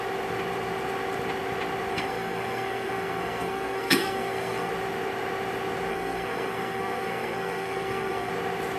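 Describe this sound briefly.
Steady mechanical room hum, such as ventilation or a projector fan.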